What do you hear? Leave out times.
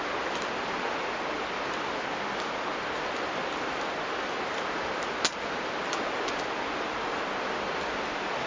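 Steady rush of a small river's rapids, with a campfire crackling and popping.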